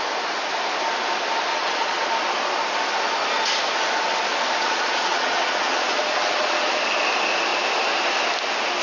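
Electric commuter train pulling out and accelerating along the platform: a steady rumble of wheels on rail with a steady electrical whine, which moves higher in pitch later on. A short high wheel squeal comes at the very end as the last car passes.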